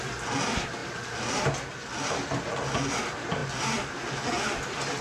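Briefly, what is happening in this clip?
Electric drain-cleaning machine running with its steel cable in a drain line clogged with lint and grease.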